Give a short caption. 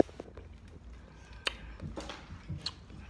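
Close-up handling noise.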